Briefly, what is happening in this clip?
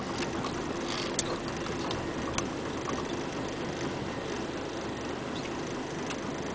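Komatsu WA470 wheel loader's six-cylinder diesel engine running steadily at work.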